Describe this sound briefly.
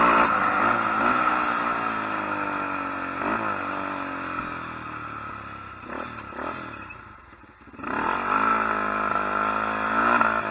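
Small off-road vehicle engine revving up and down again and again as the throttle is worked while riding.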